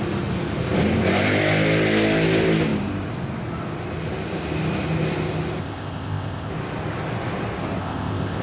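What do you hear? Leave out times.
Motor vehicle engines passing in the background over a steady low rumble.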